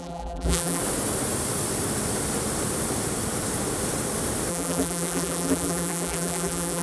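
Hot-air balloon's propane burner firing overhead: a loud, steady hiss that starts suddenly about half a second in and runs on without a break.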